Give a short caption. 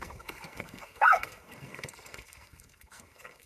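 Dog barking in short bursts during play: single barks and quick runs.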